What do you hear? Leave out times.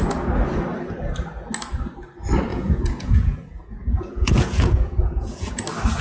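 Computer keyboard keystrokes and mouse clicks, scattered and irregular.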